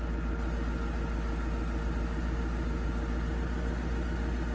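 Ford Mustang GT's V8 idling steadily, a low, even rumble with no change in pitch.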